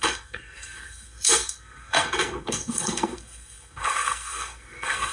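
A few sharp clicks and knocks of small objects being handled, the loudest about one and a half seconds in, with soft rustling between.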